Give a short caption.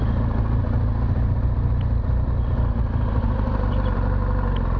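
BMW R1200 GS Adventure's boxer-twin engine running steadily while riding along a dirt track, with wind and tyre noise and a few short high clicks.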